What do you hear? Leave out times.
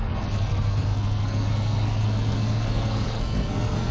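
Old pickup truck heard from inside its cab, the engine running steadily under road and wind noise.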